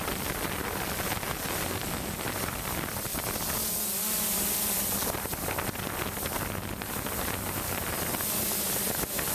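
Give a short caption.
DJI F550 Flamewheel hexacopter's six motors and APC 10x4.5 propellers running, heard from the camera on the craft.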